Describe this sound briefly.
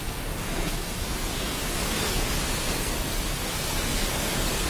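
A waterfall's torrent pouring through a narrow rock gorge: a loud, steady rush of water.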